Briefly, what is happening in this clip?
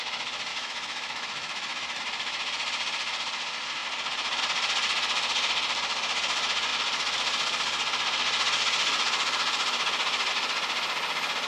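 Scania truck's diesel engine running as the truck drives and manoeuvres.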